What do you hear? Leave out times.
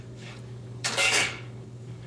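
Plastic blender jar and lids knocking and clattering against a glass bowl in a sink.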